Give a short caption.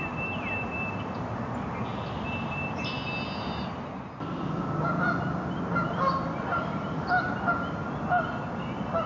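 Outdoor pond ambience: songbirds calling over a steady low background rumble, the background changing abruptly at each edit.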